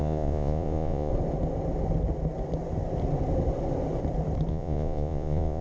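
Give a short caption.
Street traffic noise with a few sharp clicks and knocks as a bicycle rides past a van.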